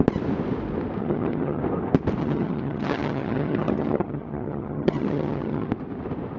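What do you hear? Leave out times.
Fireworks going off all over a city at once: a steady crackle with frequent loud bangs, each trailing off as it echoes.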